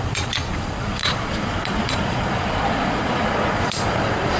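Steel gear shift forks and their rod on a Royal Enfield UCE gearbox clinking against each other and the gear clusters as they are handled: about half a dozen scattered sharp metallic clicks.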